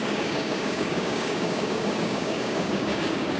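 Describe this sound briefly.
Freight train passing on the rails.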